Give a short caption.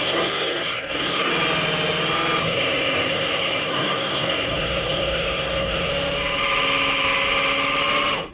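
Electric drill running a sanding-disc attachment against a rusty brake disc, sanding the rust off its surface.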